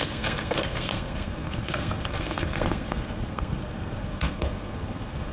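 Paper rustling and crackling as a folded instruction-manual sheet is unfolded, with two sharp clicks close together about four and a half seconds in.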